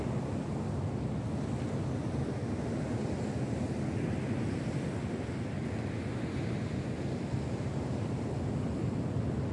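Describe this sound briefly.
Rough surf from a storm swell breaking and washing on a sandy beach, with wind buffeting the microphone: a steady, loud wash with no breaks.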